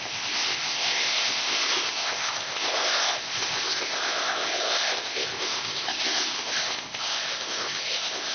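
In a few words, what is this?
leaves rustling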